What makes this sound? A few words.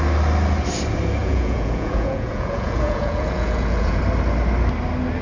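bus engine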